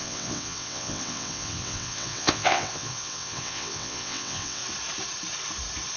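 A paper towel torn off the roll: a sharp snap and a brief crinkle of paper about two seconds in, over a faint steady hiss.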